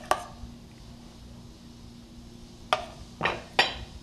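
Ceramic soup bowls, saucers and a stainless-steel ladle and pot being handled: a sharp clink soon after the start, then three knocks close together near the end. A faint steady hum runs underneath.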